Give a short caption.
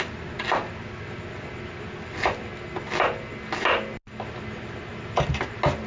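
Chef's knife chopping garlic and red onion on a wooden cutting board.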